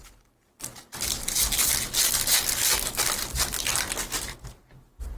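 Trading cards and their packaging rustling and crinkling as they are handled, a stretch of about three and a half seconds starting about half a second in.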